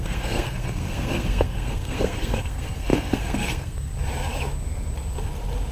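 Axial Capra RC rock crawler climbing a sandstone ledge: its tires scrabble and crunch on the rock, faint and irregular, with scattered small clicks.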